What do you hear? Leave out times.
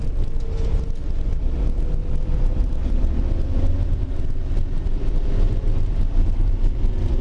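A vehicle's engine and road noise heard from inside the cab while driving: a loud steady low rumble, with the engine note rising and falling as the vehicle speeds up and slows.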